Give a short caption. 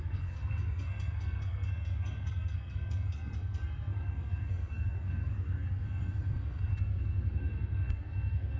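Railroad grade-crossing bell ringing rapidly.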